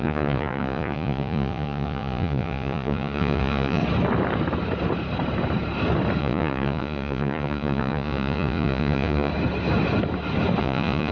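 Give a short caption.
Motorcycle being ridden along at a steady pace: the engine running with wind and road noise, no change in pace through the stretch.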